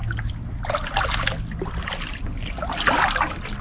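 Kayak paddle strokes dipping into the lake, with water trickling off the blades: two louder splashy strokes about two seconds apart, over a low steady rumble.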